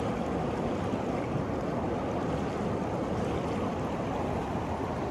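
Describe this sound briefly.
Ganges river water rushing and churning: a steady, unbroken wash of flowing water.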